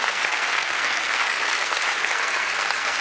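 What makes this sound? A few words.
audience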